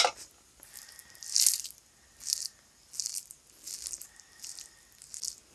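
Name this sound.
hand mixing rice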